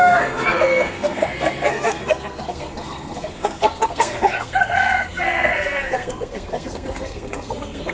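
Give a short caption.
A chorus of Índio game roosters and young cockerels crowing, the crows overlapping, with chickens clucking among them.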